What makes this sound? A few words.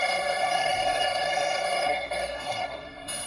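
departure bell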